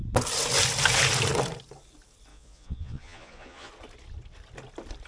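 Water poured into a large plastic water vat for about a second and a half, then quieter sloshing and small knocks inside the vat as it is rinsed out.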